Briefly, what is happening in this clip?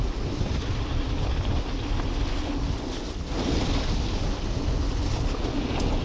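Steady wind rumble buffeting a GoPro action-camera microphone as a mountain bike is ridden over a wet trail.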